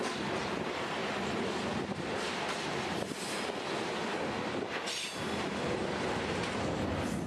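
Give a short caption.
Freight cars rolling past, their steel wheels clattering over the rails with some wheel squeal on the curve.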